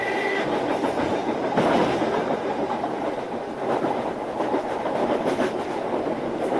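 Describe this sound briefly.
Class 321 electric multiple unit heard from on board.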